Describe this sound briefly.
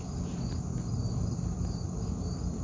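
Insects, crickets by their steady high chirring, sounding as a continuous chorus, with a faint low rumble underneath.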